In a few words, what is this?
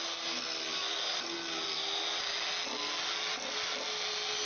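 angle grinder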